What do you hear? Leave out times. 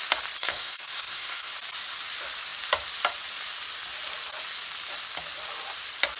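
Minced meat and sliced onion sizzling in a nonstick frying pan.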